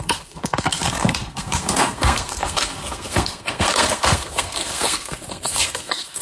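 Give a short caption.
Irregular knocks, taps and scraping from a cardboard box being opened and its contents handled.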